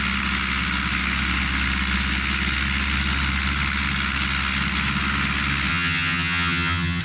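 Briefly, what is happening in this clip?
John Deere tractor's diesel engine running steadily as it drives a rotor muck spreader, with a steady hiss over the engine note.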